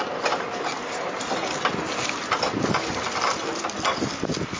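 Fairmont speeder rolling along the track, its steel wheels and frame rattling with many irregular sharp clicks and clatters.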